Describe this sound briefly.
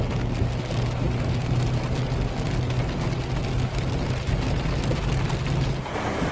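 Steady heavy rain falling.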